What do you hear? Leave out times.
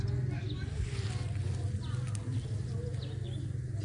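Outdoor background sound: small birds chirping faintly over a steady low hum and indistinct voices.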